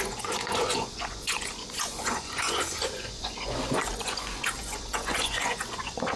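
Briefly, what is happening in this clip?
Close-miked eating sounds: wet chewing, lip smacks and slurps of tteokbokki in its sauce, with clicks of a wooden spoon against the plate.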